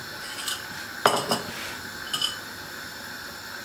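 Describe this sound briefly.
Kitchenware being handled: a handful of clinks and clatters as a ceramic plate and a metal mesh strainer are set against ceramic bowls.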